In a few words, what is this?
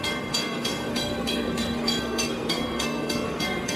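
train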